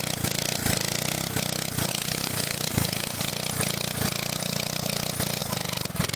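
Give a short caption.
5 hp Briggs & Stratton single-cylinder four-stroke engine on a mini bike running at full throttle and held under load while the rear tire spins and smokes on the asphalt in a burnout.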